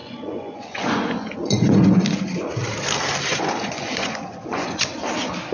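Handling noise as paper flowers on drinking-straw stems and the phone filming them are moved: soft rustling and scraping with a sharp knock about two seconds in and a few lighter clicks later.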